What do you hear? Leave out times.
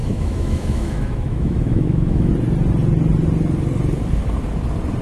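City street traffic heard from the open back of a slow-moving pickup truck: a steady rumble of engines and road noise, with a motorcycle close ahead.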